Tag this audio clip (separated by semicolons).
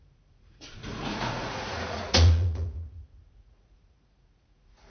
close; door; glass; open; plastic; rattle; shower; slam; slide